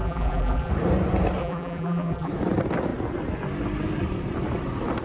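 Mercedes-AMG CLS 63 S's 5.5-litre twin-turbo V8 running steadily under way, heard from inside the cabin with road and tyre noise.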